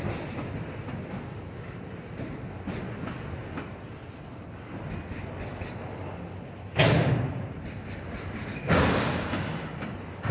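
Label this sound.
freight train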